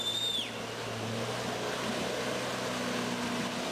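Troller 4x4's diesel engine running at steady revs under load as it churns through deep mud. A brief high whistle rises, holds and falls away at the very start.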